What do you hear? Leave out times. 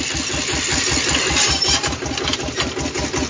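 Kubota single-cylinder diesel engine on a walking tractor running steadily through a loud aftermarket exhaust pipe, an even rapid chugging beat.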